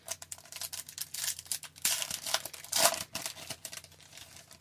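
Foil wrapper of an Upper Deck hockey card pack crinkling and tearing as it is ripped open, with the loudest tears about two and three seconds in.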